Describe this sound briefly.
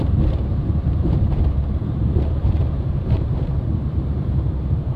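Steady low rumble of engine and road noise heard from inside a large vehicle cruising on a highway.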